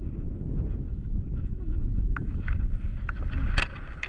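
Wind rumbling on the microphone of a tandem paraglider flying low over a grassy slope, with a few sharp clicks from about halfway. Near the end comes a loud scraping knock as the harness touches down on the grass.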